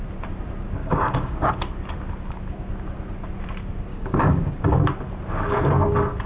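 Handling sounds from a comic book being moved on a table: a few soft knocks and rustles, the loudest about four and a half seconds in.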